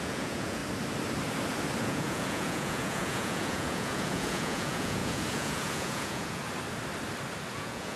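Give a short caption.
Ocean surf breaking and churning against shoreline rocks.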